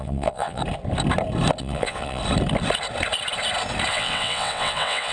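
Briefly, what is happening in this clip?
Bicycle ridden over a rough, rocky dirt trail: continuous rattling, knocking and scraping from the jolts of the bike and its mounted camera.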